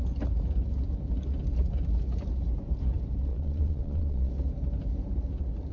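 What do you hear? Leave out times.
Four-wheel-drive vehicle driving a rough dirt trail: a steady low engine and road rumble with scattered knocks and rattles.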